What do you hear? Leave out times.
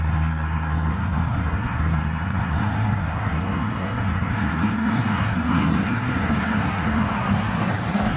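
Engines and tyres of a line of Jeep Wranglers driving through a roundabout, growing louder as they come close.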